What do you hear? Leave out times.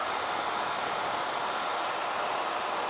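Light clicks and clinks of fittings and tools.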